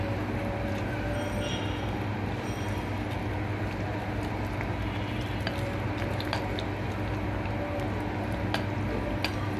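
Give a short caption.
Green silicone spatula stirring a thick, wet flour batter in a glass bowl, giving soft wet stirring sounds with a few sharp ticks. A steady hum runs underneath.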